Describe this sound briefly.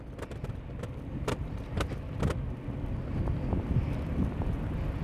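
Handheld walking recording on a city street: a steady low rumble, mostly wind and traffic on the microphone.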